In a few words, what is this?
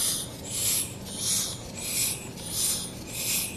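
steam engine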